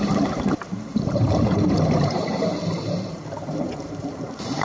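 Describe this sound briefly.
Scuba regulator breathing underwater.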